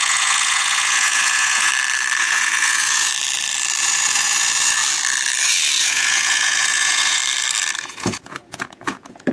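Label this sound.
toy train motor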